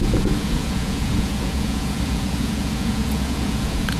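Steady low background hum with faint hiss, room tone with no distinct event, and a few faint low bumps in the first half second.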